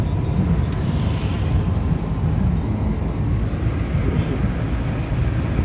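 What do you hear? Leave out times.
Car driving at speed, a steady engine and road rumble heard from inside the cabin.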